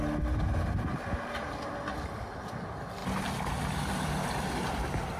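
A vehicle's engine running as it drives through deep floodwater, with water washing around it. A cluster of low thumps comes about half a second in, and the engine note steadies from just past halfway.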